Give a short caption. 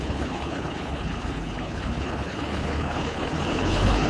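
Diesel engine of an underground LHD loader running loud and steady, swelling up and down several times as the machine moves.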